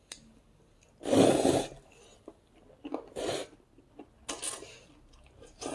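Crunchy food being bitten and chewed close to the microphone: four separate crunches, the loudest about a second in.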